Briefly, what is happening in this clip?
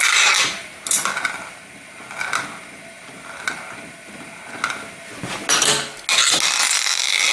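Small metal spinning tops clinking and scraping against a glass mirror surface, a string of sharp clinks, some ringing briefly.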